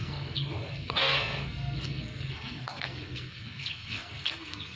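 Hens clucking softly in the yard, with a few short high bird chirps and a sharp knock about three seconds in.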